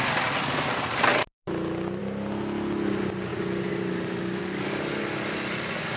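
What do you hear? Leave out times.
Engines of off-road side-by-side UTVs and quad bikes working their way up a rutted dirt trail, the revs rising and falling.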